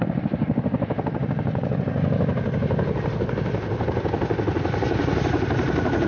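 Tandem-rotor CH-47 Chinook helicopter in flight: a rapid, steady rotor chop with a thin high turbine whine above it, starting abruptly just after the start.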